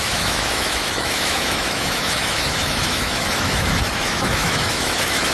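Hurricane-force wind and driving rain: a loud, steady rush of noise, with gusts buffeting the microphone, strongest about three and a half seconds in.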